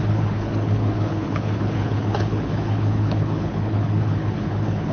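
Boat engine running steadily: an even, low drone.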